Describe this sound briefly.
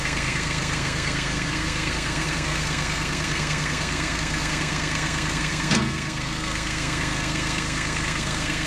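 An engine running steadily at an even speed.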